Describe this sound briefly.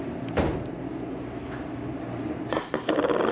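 Dishes and cupboard clattering as crockery is handled from a kitchen cabinet.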